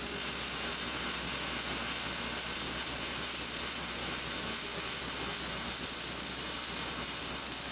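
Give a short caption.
Electric arc welding.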